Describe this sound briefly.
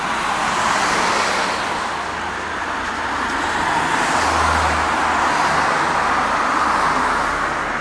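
Road traffic: a steady stream of cars passing one after another.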